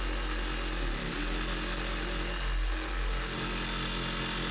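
Cordless DeWalt jigsaw running steadily as it trims the uneven edge of a cut-out in laminated furniture board.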